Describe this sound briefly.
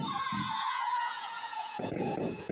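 Fireworks display going off: many irregular bangs and pops in quick succession, mixed with whistles that fall in pitch.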